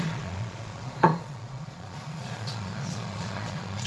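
Thick ground paste poured from a jar into a glass bowl of water, with one sharp clink of kitchenware a little over a second in, over a steady low hum.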